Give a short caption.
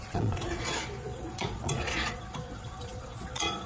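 A spoon stirring shredded red cabbage in sauce in a cast-iron skillet, with wet swishing and a handful of sharp clinks against the pan.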